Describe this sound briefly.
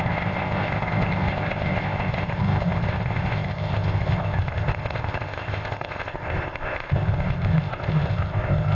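Quad (ATV) engine running as it is ridden, its pitch rising and falling with the throttle.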